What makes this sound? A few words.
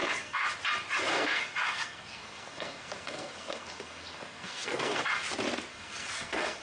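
brush scrubbing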